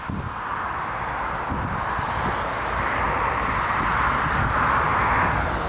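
Jet engines of a Boeing 737 airliner on approach, a steady rushing hiss that swells to its loudest about four and a half seconds in. Gusty storm wind buffets the microphone underneath.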